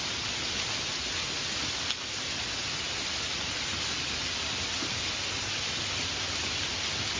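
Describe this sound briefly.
Light rain falling steadily, an even hiss of rainfall.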